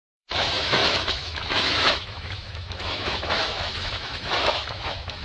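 Dry fallen leaves rustling and crackling with irregular footsteps and movement through the leaf litter. The sound cuts out for about half a second at the start, then comes back.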